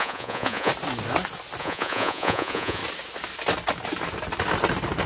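White granulated sugar pouring from a paper sack into a plastic bucket: a steady grainy hiss with rustling and crinkling of the paper bag.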